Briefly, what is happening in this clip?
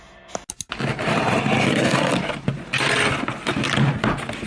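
Packing tape being ripped off a cardboard shipping box, with cardboard scraping and rustling as the box is pulled open.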